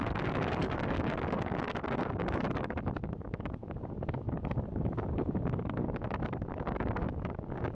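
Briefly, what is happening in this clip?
Wind noise rushing over the microphone of a camera carried along at cycling speed, steady and loud, broken by two abrupt cuts.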